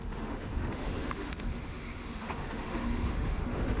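Mountain bike riding fast down a dirt trail: wind rushing over the microphone and tyres rolling on dirt, with a few sharp rattles from the bike over bumps. It gets louder toward the end as speed builds.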